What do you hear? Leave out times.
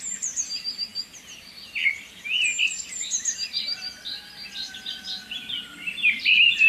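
Several birds singing together in a morning chorus: overlapping songs.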